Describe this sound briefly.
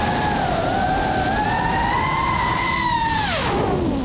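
GEPRC Mark5 FPV quadcopter's brushless motors whining, with a steady rushing noise underneath. The pitch holds, rises a little.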